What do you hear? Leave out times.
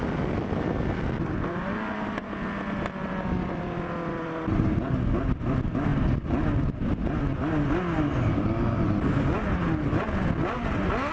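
Yamaha FZR1000 inline-four engine running with no exhaust, accelerating hard through the gears.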